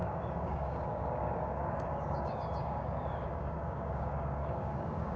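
Steady outdoor background noise, a low even rush with no clear source, with a few faint, high, quick bird chirps about one and a half to two and a half seconds in.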